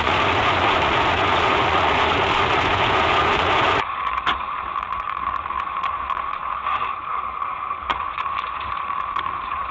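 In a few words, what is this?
traffic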